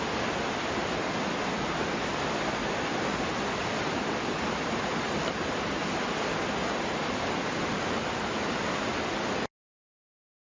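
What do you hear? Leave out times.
Waterfall.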